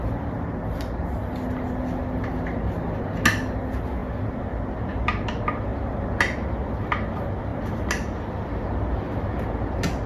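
Steel tire spoons clicking and clinking against a spoked dirt bike wheel rim as the tire bead is levered on. There are about nine sharp, scattered clicks over a steady low background noise, the loudest about three and a half seconds in.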